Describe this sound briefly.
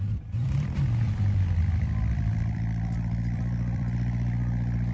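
Isuzu cab-over wrecker's engine running hard under load as its wheels spin and dig into deep sand.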